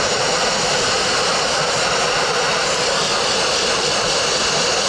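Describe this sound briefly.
Dustless blasting nozzle firing continuously: a steady, loud rush of compressed air, water and fine crushed-glass media striking the wall as it strips cement-backed paint from brick.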